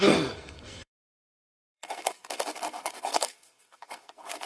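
A voice trailing off, then after a second of dead silence, two runs of rapid scratchy clicks and rustles.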